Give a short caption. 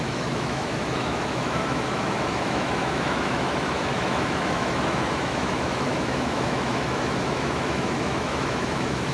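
Honeycomb paperboard lamination line running under test: a steady machine hum and hiss from its drives and conveyor belts.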